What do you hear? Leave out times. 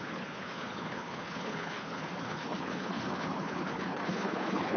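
Road traffic.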